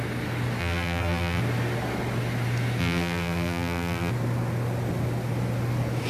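Steady low mechanical hum from the Skyscraper thrill ride's drive machinery. Near the end a loud rushing noise starts suddenly.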